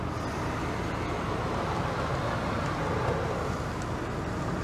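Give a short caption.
Electric motor of a Toyota Land Cruiser Prado's power third-row seat running steadily as it raises the left seatback, gradually getting a little louder.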